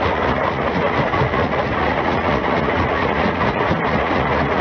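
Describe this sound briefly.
Quarry conveyor belt running and tipping crushed stone off its head end into a chute: a steady, loud, dense clatter of rock falling over steady machinery noise.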